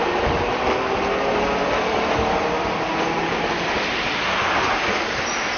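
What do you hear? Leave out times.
Hiroden 3100-series articulated tram running with the hum of its nose-suspended traction motors, rising in pitch as it gathers speed, and wheels clicking over the rail joints.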